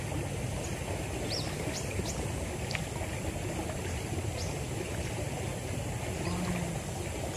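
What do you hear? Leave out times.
Steady rush of river water flowing over stones.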